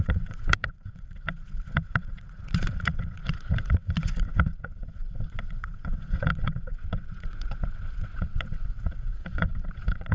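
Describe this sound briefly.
Drift trike rolling and sliding over snow: a steady low rumble with a constant scraping hiss from the wheels, and frequent clicks and knocks of the trike rattling as it goes.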